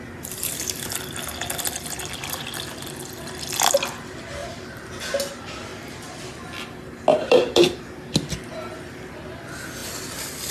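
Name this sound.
water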